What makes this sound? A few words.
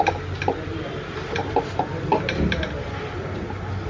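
spatula stirring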